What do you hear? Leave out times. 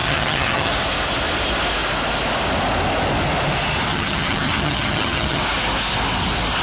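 Jet airliner passing low overhead on landing approach: loud, steady jet-engine noise with a strong hiss.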